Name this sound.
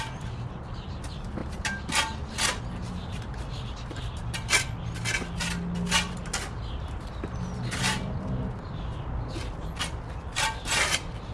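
tapping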